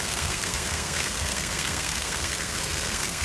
Bevkov Trg, Nova Gorica, Slovenia - Fountain in the city 01
The sound of the water of the fountain in the main square in Nova Gorica.
6 June 2017